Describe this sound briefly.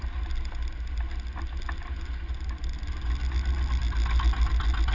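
Truck driving along a dirt trail, heard from a camera mounted outside on the door: steady engine and road noise over a heavy low rumble.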